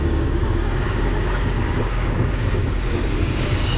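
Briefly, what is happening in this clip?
Truck engine and road noise rumbling steadily while riding on its open flatbed, mixed with the street traffic of motorcycles and cars around it.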